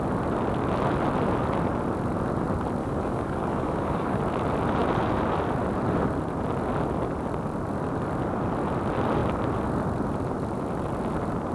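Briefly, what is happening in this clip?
Airflow rushing over the small onboard keychain camera's microphone on a Radian RC glider in flight.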